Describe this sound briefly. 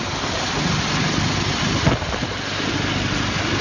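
Machinery of a stone-crushing plant running steadily: electric motors humming and conveyor belts carrying crushed stone. The sound shifts abruptly several times.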